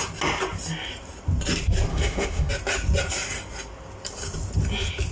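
Kitchen knife scraping and cutting at a whole tilapia's fins in a stainless steel sink: irregular rasping scrapes and clicks, with a few dull knocks near the middle.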